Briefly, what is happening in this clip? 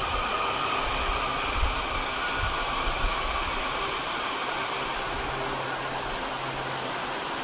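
WMATA 7000-series Metro train slowing to a stop at an underground platform.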